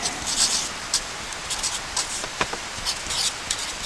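Marker pen writing on paper: a string of faint, short scratchy strokes as the words are written out.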